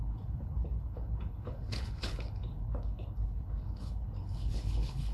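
Chewing a flaky puff-pastry steak bake, with sharp crackles of crisp pastry about one and a half seconds in and a denser run of crackling near the end.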